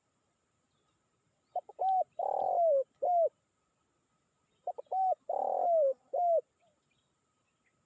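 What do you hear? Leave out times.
Male spotted dove (tekukur) giving its cooing call.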